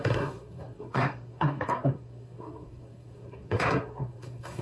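Hex keys being picked up and set down on a wooden tabletop: about seven irregular knocks and clicks, the sharpest about a second in and again about three and a half seconds in.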